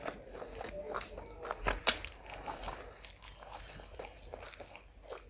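Close-miked eating sounds of rice and curry eaten by hand: wet chewing and lip smacks as a run of irregular small clicks, with one sharp click about two seconds in.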